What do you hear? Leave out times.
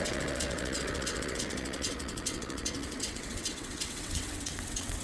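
2002 Harley-Davidson Sportster 883 Hugger's air-cooled OHV V-twin idling, its mechanical clatter coming through as a rapid, even ticking.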